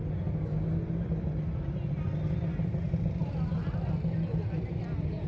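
Steady street traffic rumble with people talking in the background.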